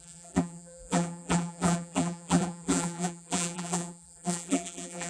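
Paper crinkling and tearing as a paper cover is peeled off by hand: a run of sharp crackles, roughly three a second.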